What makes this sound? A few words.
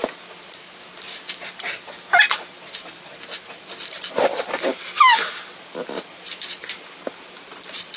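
whining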